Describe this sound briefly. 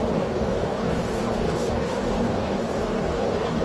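Steady hum of a fan running, with a few faint light taps as pieces are handled on the craft board.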